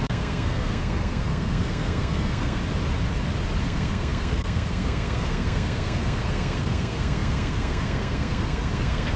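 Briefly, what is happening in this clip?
Whitewater river rushing through a rocky gorge: a steady, even wash of water noise.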